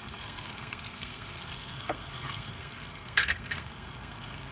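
Thick cream-and-cheese sauce sizzling steadily in a hot nonstick frying pan while a silicone spatula stirs it, with a few sharp clicks a little past three seconds in. Milk is poured into the sauce near the end.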